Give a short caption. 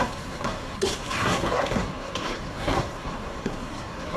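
A spoon stirring chicken gravy in a pan on the stove, scraping and knocking against the pan in about a dozen irregular strokes over a steady low sizzle.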